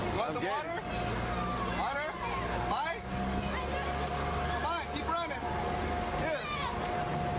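People's voices over a motor vehicle engine running, with a thin steady high tone throughout.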